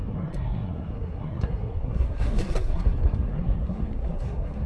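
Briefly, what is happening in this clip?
Volvo FH 500's 13-litre six-cylinder diesel and tyre noise heard inside the cab as the truck picks up speed on a wet road: a steady low rumble with engine tones that step in pitch.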